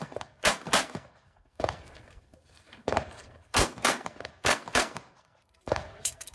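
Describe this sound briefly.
A shot-timer start beep.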